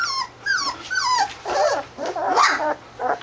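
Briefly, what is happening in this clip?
A litter of young puppies whining and yelping, many short falling cries one after another.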